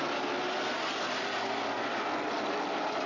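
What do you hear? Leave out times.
Several stock car engines racing around an oval track, loud and steady. The engine notes rise and fall again and again as the cars lap.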